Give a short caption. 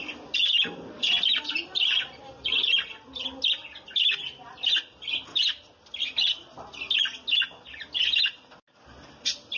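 A group of budgerigars chirping.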